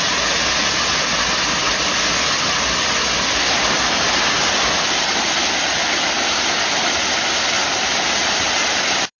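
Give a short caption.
Small waterfall's two streams splashing into a rock pool: a steady rush of water.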